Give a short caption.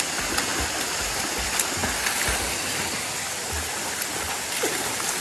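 Steady splashing of two children swimming hard through pool water, with kicks and strokes churning the surface.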